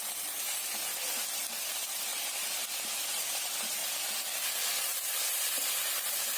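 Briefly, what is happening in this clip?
Steady sizzle of onions and tomatoes frying in oil in a pan as chopped sorrel (chukka) leaves are added and stirred in.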